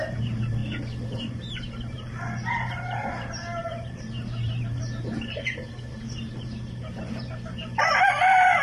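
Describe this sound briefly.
Gamefowl rooster crowing.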